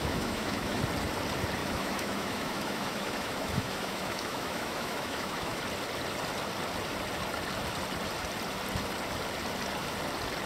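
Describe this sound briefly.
A steady rush of running water, even and unchanging throughout.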